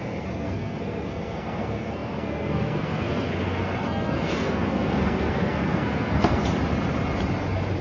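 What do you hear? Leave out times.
Hydraulic horizontal baling press running with a steady hum, with a few short knocks from the machinery.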